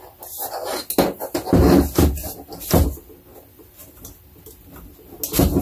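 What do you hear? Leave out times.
Handling noise from a TYT TH-9800 mobile radio transceiver and its power cable being turned over and set down on a table: scattered knocks, clicks and rustles in several short clusters.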